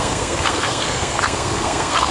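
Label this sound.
car engine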